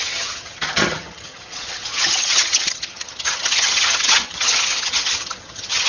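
Aluminium foil crinkling and crackling as a foil-wrapped fish packet is handled and pressed down on an electric griddle, loudest in spells from about two to four and a half seconds in.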